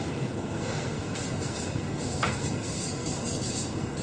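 Marker pen scratching and squeaking on a flip-chart pad in short strokes as words are written. There is one sharper tick about two and a half seconds in.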